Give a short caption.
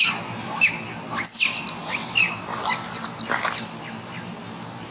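Long-tailed macaque screaming.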